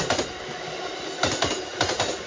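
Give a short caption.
Amtrak Northeast Regional train hauled by an ACS-64 electric locomotive passing.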